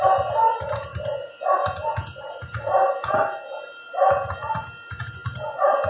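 A dog barking repeatedly, about eight barks at irregular gaps.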